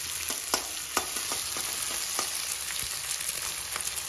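Chopped onions, capsicum and green chillies sizzling in hot oil in a steel kadai as a metal spatula stirs them, with irregular clicks and scrapes of the spatula against the pan.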